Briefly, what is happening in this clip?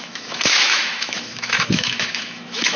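Plastic-bodied Lancer Tactical M4A1 airsoft rifle being smashed to pieces.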